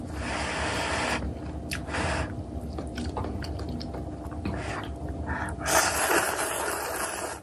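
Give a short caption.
Instant ramyeon noodles slurped into the mouth in long, noisy draws.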